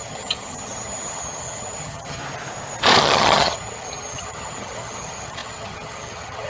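A horse gives one short, loud snort, a half-second rush of breath through its nostrils, about halfway through.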